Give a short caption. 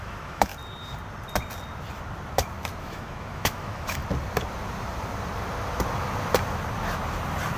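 A large knife chopping the husk of a young green coconut on a wooden board.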